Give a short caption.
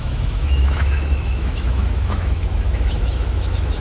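Outdoor background sound: a steady low rumble with a few faint bird chirps and small clicks over it.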